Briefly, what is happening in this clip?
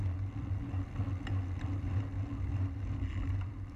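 Steady rush of wind and tyre noise on a camera riding along on a road bike at racing speed, dipping briefly a few times.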